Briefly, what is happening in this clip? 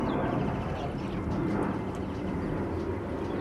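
A litter of young Rottweiler puppies chewing and gnawing raw chicken.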